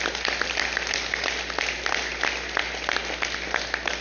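Audience applauding, with many individual hand claps standing out irregularly.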